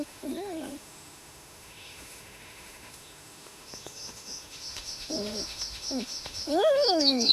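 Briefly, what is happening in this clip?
Young puppies, about 4½ weeks old, play-fighting: short high-pitched yips and whines at intervals, with scuffling in the grass early on. Birds chirp and trill in the background.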